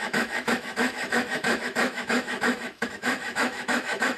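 Hand fret saw cutting a curved design in half-inch plywood, the fine blade rasping back and forth in quick, even strokes, with a brief break about three seconds in.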